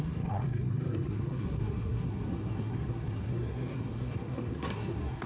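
A steady low mechanical hum, louder for a second or so near the start, with a man's brief "ah" and a few faint clicks near the end.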